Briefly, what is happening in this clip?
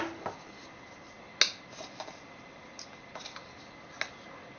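Hot Sand Solo single-slice sandwich maker being closed over the bread and handled: a series of light metal clicks and knocks.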